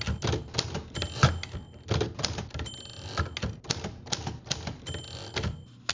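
Typewriter keys striking in quick, irregular strokes, with the carriage bell dinging four times.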